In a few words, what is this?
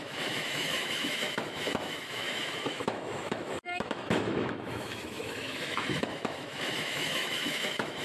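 fireworks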